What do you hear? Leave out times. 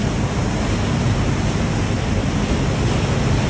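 Steady rushing of a moving cruise boat's churning wake and the wind, with wind buffeting the microphone.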